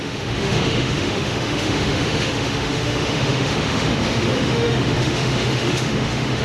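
Steady machinery drone with a constant hum. Over it, a stream of large whole fish slides down a steel chute and clatters into a metal bin.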